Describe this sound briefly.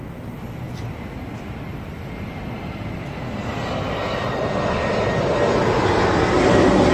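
An airplane flying over.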